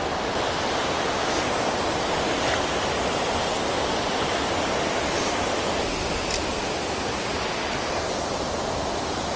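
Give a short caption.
Steady rush of fast, turbulent river water flowing below a spillway.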